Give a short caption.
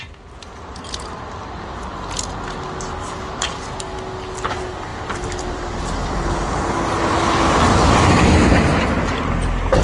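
Road traffic.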